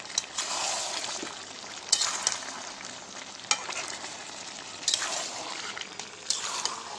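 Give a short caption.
Mutton and potatoes sizzling in oil in a metal kadai.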